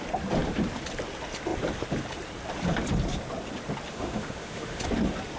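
Wind and water moving against the hull of a small fishing boat on open water, with brief low murmurs of voices about three and five seconds in.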